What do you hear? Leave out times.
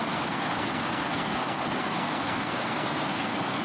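River rapids rushing and splashing over boulders close by: loud, steady white-water noise with no change throughout.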